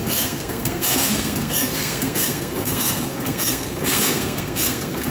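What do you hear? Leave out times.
Antique horizontal single-cylinder stationary gas engine with twin spoked flywheels running.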